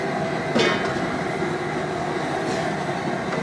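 A plastic bucket of liquid being handled: its handle knocks about half a second in and again near the end, over a steady rushing background noise.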